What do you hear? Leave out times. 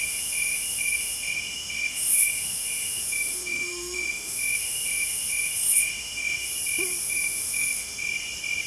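Night insects chirping: a steady, fast-pulsing trill.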